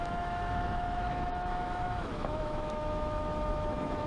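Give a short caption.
Sport motorcycle engine running at steady highway speed, heard from on the bike with wind rushing over the microphone.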